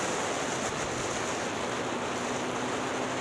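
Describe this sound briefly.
Motorcycle engine running while riding.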